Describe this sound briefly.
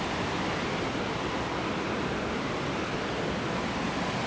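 Lewis Falls pouring over its drop: a steady, unbroken rush of falling water.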